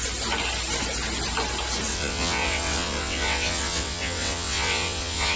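Automatic cap O-ring assembly machine running: a steady hiss-like noise over a constant low hum, with frequent short clicks and clatters from the mechanism.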